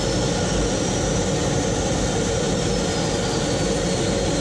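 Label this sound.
jet engine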